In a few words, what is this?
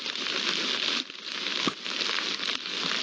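rain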